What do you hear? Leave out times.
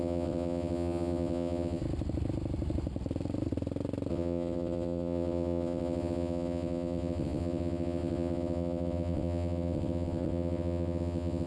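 Sport ATV engine running at a low, steady speed, heard close up from the rider's onboard camera.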